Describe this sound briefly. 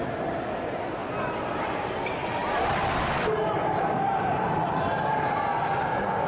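Game sound from a college basketball arena: steady crowd noise with a bouncing basketball on the hardwood.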